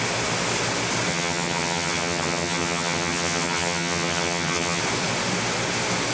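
Steady, even rushing hiss of aquarium water circulation.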